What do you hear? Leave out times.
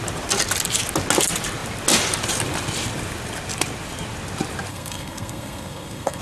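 Irregular sharp knocks and clicks, like chopping or hard objects being handled.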